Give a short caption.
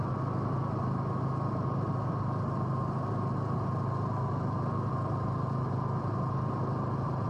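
Honda Super Cub C125's 125 cc single-cylinder engine running steadily while the bike is ridden at an even pace, with a steady whine held over the engine note.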